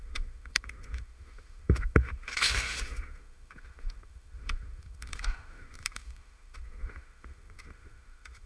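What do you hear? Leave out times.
Ice tools and crampons knocking and scraping into soft, wet waterfall ice: scattered short knocks.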